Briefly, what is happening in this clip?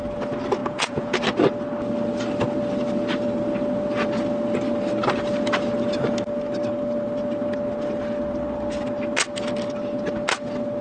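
Nails being driven into plywood shelf pieces during glue-up: sharp single clicks at irregular intervals, some in quick pairs, over a steady hum.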